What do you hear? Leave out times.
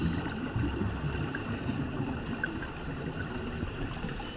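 Underwater sound of open-circuit scuba breathing.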